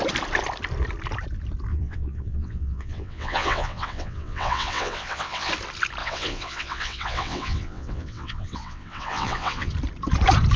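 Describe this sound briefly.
Water splashing and trickling in uneven spells.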